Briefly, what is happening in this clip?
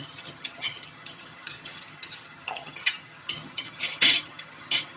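Spoon and fork clinking and scraping on a plate while eating: scattered light clicks.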